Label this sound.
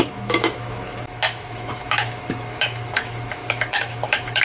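dishes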